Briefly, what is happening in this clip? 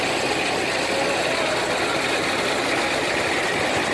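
Truck-mounted crane's engine running steadily, growing gradually louder.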